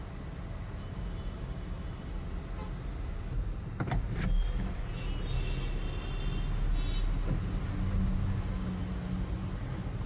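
Toyota Urban Cruiser Hyryder's electric panoramic sunroof sliding open under its motor, over a steady low hum, with two sharp clicks about three and a half seconds in.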